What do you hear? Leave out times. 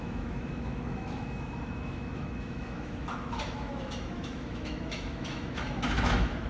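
Steady low background hum and noise, broken by a few brief rustles and knocks.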